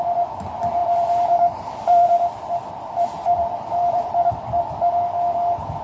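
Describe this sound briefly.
Morse code (CW) on a QCX mini 5 W transceiver.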